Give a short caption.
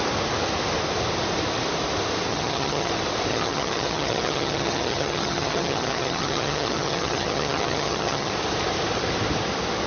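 Steady rush of river water pouring over a rocky ledge in a small rapid, a continuous even noise with no let-up.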